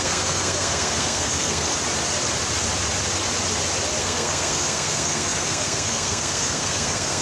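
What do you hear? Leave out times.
Heavy rain hissing steadily on a flooded street.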